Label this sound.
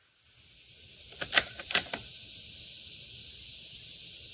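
rifle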